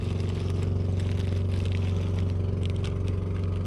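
An engine running at a steady speed, an even low drone, with the crinkle of a plastic soft-bait packet being handled close by.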